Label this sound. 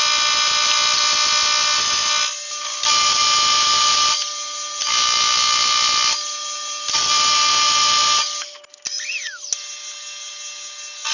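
metalworking machines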